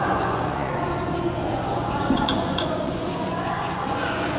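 Marker pen writing on a whiteboard, faint, with one short tap a little before halfway.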